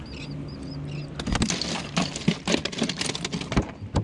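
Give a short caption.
Plastic cooler lid lifted and a caught fish put in on the ice.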